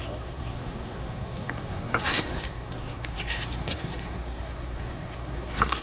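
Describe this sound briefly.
Glossy photobook pages being handled and turned: irregular short, crisp paper rustles and flips, over a low steady background rumble.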